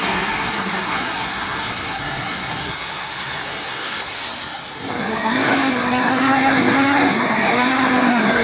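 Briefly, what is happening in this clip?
Diesel tractor-trailer trucks passing close by, their engines running with a shifting pitch over heavy road noise.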